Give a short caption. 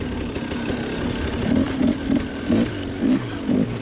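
Husqvarna TE300 two-stroke enduro dirt bike engine revving hard in repeated bursts, its pitch rising and falling as the throttle is opened and chopped. The bike is struggling through deep snow.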